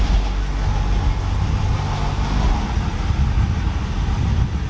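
LS V8 engine of a VT Commodore idling with a steady low rumble.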